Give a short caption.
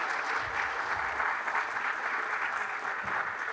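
Audience applauding.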